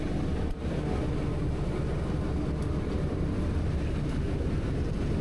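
Steady rumble of motor-vehicle engines running close by.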